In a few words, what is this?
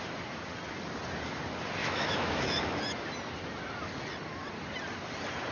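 ocean waves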